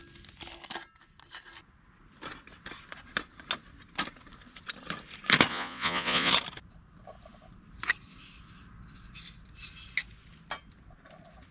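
Titanium camp cups and cookers being handled and fitted together: scattered light metallic clinks and knocks, with a louder stretch of clattering about five to six seconds in.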